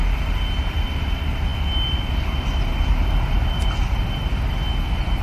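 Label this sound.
boat engine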